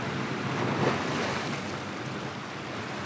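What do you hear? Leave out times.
Small ocean waves breaking and washing in over a rocky shore and shallow reef shelf: a continuous hiss of surf that swells and eases, with about five louder surges as waves break.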